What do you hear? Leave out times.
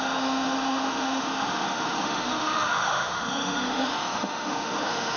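Auto lens groover's electric motor running steadily with a whine, spinning the grooving wheel while a plano lens is touched to it to cut a light test mark.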